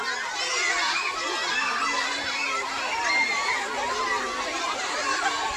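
A crowd of schoolchildren shouting and talking all at once, many voices overlapping with no pause.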